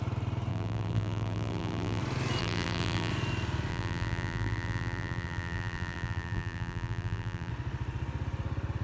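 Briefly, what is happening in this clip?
Motorbike engine running steadily at low speed while riding, with road and wind noise.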